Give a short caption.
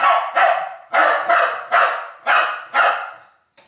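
Dog barking from inside a plastic travel crate in repeated bursts.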